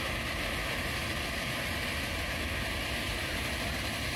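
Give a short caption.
Steady outdoor rushing background noise.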